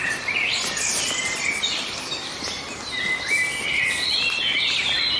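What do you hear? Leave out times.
Woodland birdsong: several small songbirds chirping and trilling in short, overlapping phrases throughout, over a steady background hiss.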